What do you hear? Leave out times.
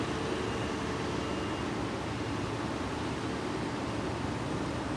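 Diesel construction machinery running steadily.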